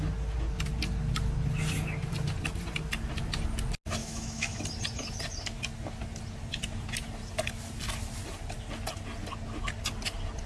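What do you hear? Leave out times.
Close eating sounds: a dense run of small clicks and smacks from chewing and from fingers pulling apart grilled pig head meat.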